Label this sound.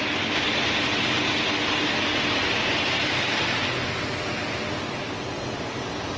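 lift ambience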